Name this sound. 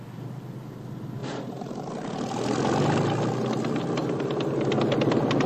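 rifle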